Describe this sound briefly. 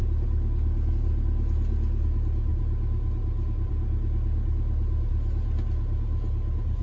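Alexander Dennis Enviro400 MMC double-decker bus heard from a passenger seat while driving: a steady low engine and road rumble with faint steady whines.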